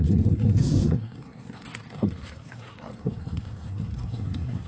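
Wind buffeting the microphone for about the first second, then wooden paddle strokes on a small outrigger boat: a short knock and splash about once a second over lapping water.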